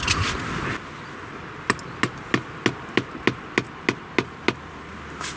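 A rubber mallet knocking the spine of a knife blade set across a stick on a wooden block, batoning it into the wood: about ten evenly spaced knocks, roughly three a second, after a short burst of noise at the start.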